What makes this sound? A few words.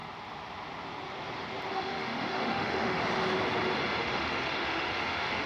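freight train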